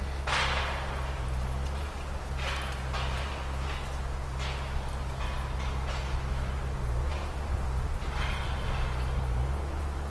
Rheinfelden, Park in the northern city limits - forest works near the A98 construction site
clearing works in the forest. tractor equipped with garbing module, moving cut-down trees on a trailer and pulling out tangled bushes. further in the distance sounds of a bigger machinery working on a patch of expressway - the A98. this part of the express way will cut off two villages (Minseln and Krasau) from each other and it's a point of concern for the inhabitants as they want to keep in direct contact. As far as I know there are talks about a tunnel but not much is being decided on.
Rheinfelden, Germany, 9 September, 15:27